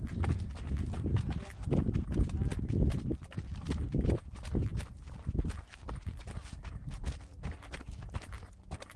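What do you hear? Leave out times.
Running footsteps coming down steep stair steps laid between old rail tracks.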